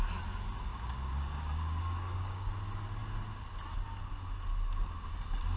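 Touring motorcycle engine running at low road speed under steady wind rush, heard from a helmet-top camera. The engine note picks up slightly near the end.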